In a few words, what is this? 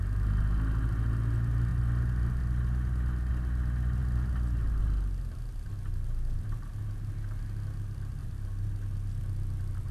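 truck engine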